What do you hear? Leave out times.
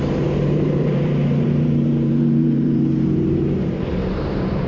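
Sea-Doo GTX 4-TEC personal watercraft's three-cylinder four-stroke engine running steadily at cruising speed, with water rushing along the hull.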